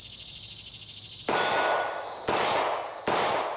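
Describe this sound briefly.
Three shots from a Smith & Wesson Model 438 snub-nose .38 Special revolver with a 1 7/8-inch barrel, firing 158-grain soft-lead semiwadcutter loads.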